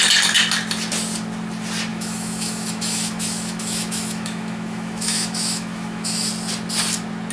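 Aerosol spray paint can hissing in several short bursts, spraying black paint onto cylinder heads.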